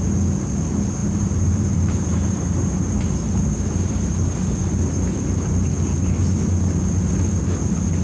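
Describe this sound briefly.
Night insects such as crickets chirring in a steady, high, unbroken trill, with a fainter chirp repeating evenly above it and a few faint rustles.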